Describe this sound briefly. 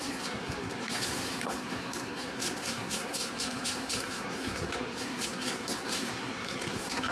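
Ink blending tool scrubbing and dabbing pigment ink onto the edges of white cardstock in quick, soft, faint strokes, with a few sharper taps.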